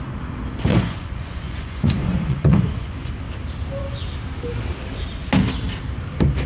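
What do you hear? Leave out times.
Irregular knocks and thumps of a toddler climbing and crawling on a hollow plastic play structure, about nine in all, over a steady low background hum.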